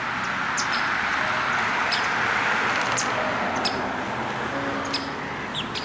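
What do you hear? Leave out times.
Small birds chirping in short, scattered notes over a steady rushing hum like distant traffic that swells and fades.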